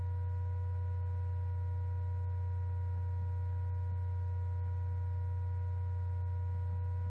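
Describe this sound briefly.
Laptop cooling fan picked up by the built-in microphone: a steady low hum with several steady whining tones above it, unchanging throughout.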